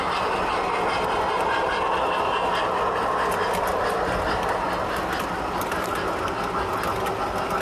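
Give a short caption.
Tinplate model trains running on the layout's track: a continuous rolling rumble and clatter of metal wheels on the rails, swelling and fading as the trains pass by.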